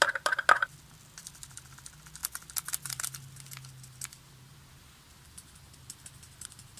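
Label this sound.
spoon in glass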